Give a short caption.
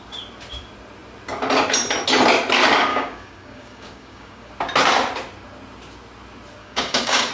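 Metal cutlery and dishes clattering in three bouts.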